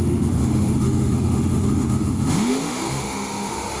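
Competition Eliminator dragster's engine running loudly, then revving up with a single rising sweep in pitch about two and a half seconds in.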